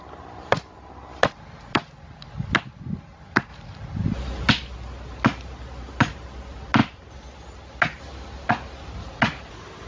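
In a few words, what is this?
wood chopping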